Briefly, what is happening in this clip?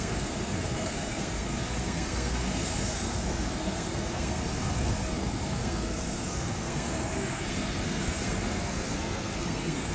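Steady jet whine and hiss of an Airbus A330-223F freighter's Pratt & Whitney PW4000 engines running at low power while the aircraft is pushed back by a tug.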